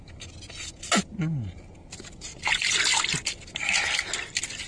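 Shallow seawater dripping and splashing as sea urchins are handled by hand, with a patch of scratchy crackling from shells and water from about two and a half to four and a half seconds in. A short falling tone sounds about a second in.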